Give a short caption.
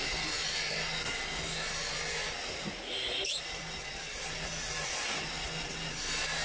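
Wood being worked by hand.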